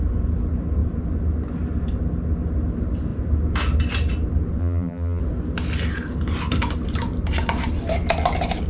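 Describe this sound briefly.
A spoon scraping and clinking inside a tin can, rapid repeated strokes, as canned SpaghettiOs with meatballs are scooped into a stainless steel saucepan.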